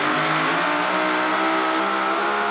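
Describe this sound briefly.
Multi-engine supercharged super modified pulling tractor running at full power on a pull.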